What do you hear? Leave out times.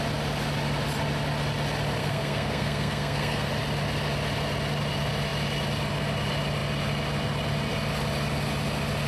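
New Holland TC56 combine harvester running steadily while harvesting rice: a constant low engine hum under the noise of the header and threshing works.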